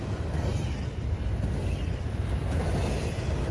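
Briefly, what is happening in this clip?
Double-stack intermodal container well cars of a freight train rolling past at close range: a steady loud rumble of steel wheels on the rails, with repeated clicking as the wheels cross rail joints.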